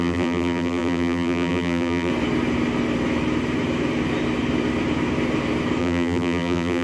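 Steady machine hum: a constant low drone with a held tone, over an even hiss.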